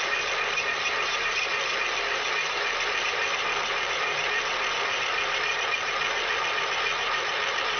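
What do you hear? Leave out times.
Milling machine drilling a 51/64 in. hole through cast iron: a steady, loud run of cutting chatter over the machine's gear whine.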